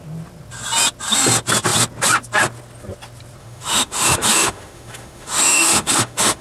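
Cordless drill driving screws into the wooden frame, in three spells of about one to two seconds each.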